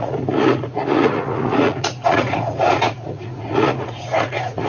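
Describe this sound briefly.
Powdery, packed ice being chewed.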